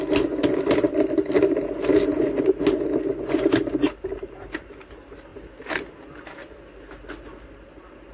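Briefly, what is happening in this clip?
Small hard items, a translucent cup and little figurines, handled and set down on a tabletop.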